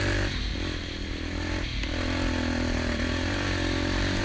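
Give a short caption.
Off-road motor vehicle's engine running under load, its pitch rising and falling as the throttle is opened and eased off several times.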